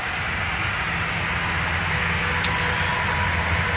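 Steady low hum and airy rush of a running pickup truck heard inside its cab, slowly getting a little louder, with one faint click about two and a half seconds in.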